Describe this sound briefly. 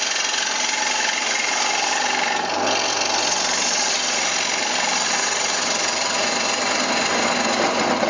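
Wood lathe turning a wooden disc while the tip of a bowl gouge cuts across its face: a steady scraping, shearing cut over the low hum of the running lathe.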